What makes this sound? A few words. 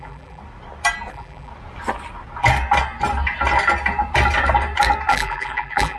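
tractor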